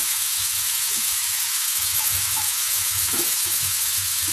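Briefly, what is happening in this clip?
Marinated chicken pieces sizzling steadily in hot oil in a frying pan.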